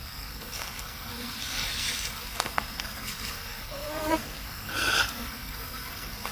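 Insects buzzing with a thin, steady high whine. A short rising call comes about three and a half seconds in, and a brief hiss about a second later.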